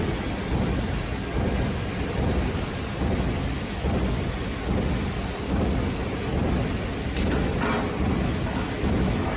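Low rumbling thuds about once a second as a screwdriver is worked against a stainless steel tube frame, with two sharp clicks near the end.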